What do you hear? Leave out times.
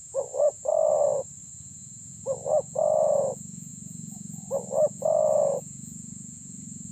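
Spotted dove cooing.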